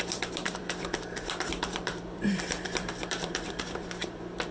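A tarot deck being shuffled by hand: a rapid run of short card clicks and riffles that thins out in the second half as cards are drawn.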